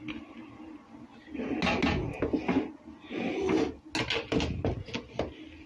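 A spoon scraping through rice and knocking against the side of a large aluminium pot as layered biryani is turned over, in two bouts of scrapes and clinks, the first about one and a half seconds in and the second from about three to five seconds in.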